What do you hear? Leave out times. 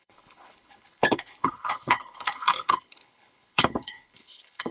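Cookware and utensils clinking and knocking in scattered separate strikes, a few with a short metallic ring.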